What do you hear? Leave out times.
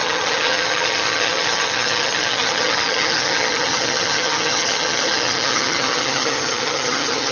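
Rockwell 10-inch metal lathe running under heavy load, taking a 0.100-inch-deep turning cut on a steel shaft with a carbide insert: a steady machine hum with the hiss of the cut over it. The cut is at the limit of what the lathe can push.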